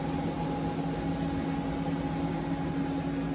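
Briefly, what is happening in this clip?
CNC lathe running with a steady machine hum and a few steady low tones.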